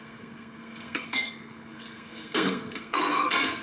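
Dishes and cutlery handled at a kitchen counter: a sharp ringing clink about a second in, then clattering and scraping near the end, over a steady low hum.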